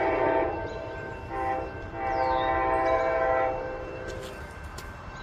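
Amtrak P42DC diesel locomotive's multi-chime air horn sounding a grade-crossing pattern. A long blast ends about half a second in, a short toot follows, then a last long blast of about a second and a half stops a little past the middle.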